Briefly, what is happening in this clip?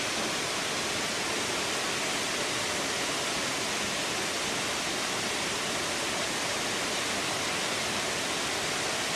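Kravica waterfall: the steady rush of water pouring over the falls, even and unchanging in level.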